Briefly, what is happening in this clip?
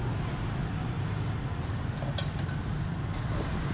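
Steady low rumbling background noise.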